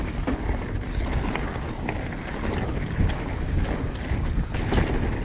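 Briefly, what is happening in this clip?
Mountain bike descending a rough dirt trail at speed: wind buffets the microphone while the bike rattles, with many short knocks from bumps along the way.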